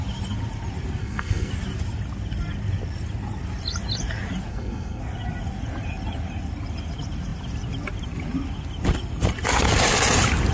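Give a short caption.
Low outdoor rumble with a few faint bird chirps.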